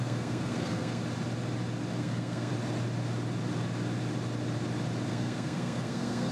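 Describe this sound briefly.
Light aircraft's piston engine and propeller droning steadily with rushing airflow, heard inside the cabin.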